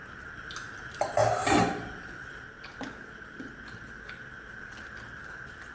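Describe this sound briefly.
Stainless steel tableware clattering.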